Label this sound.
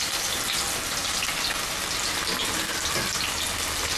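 deep frying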